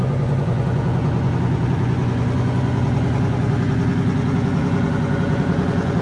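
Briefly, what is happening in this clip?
Blue Bird Wanderlodge motorhome's engine idling steadily, a deep even running note.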